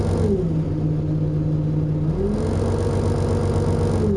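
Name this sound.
bus engine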